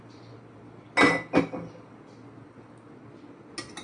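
Metal spoon clinking and scraping on ceramic plates while eating: two louder knocks a little over a second in, then a few light clicks near the end.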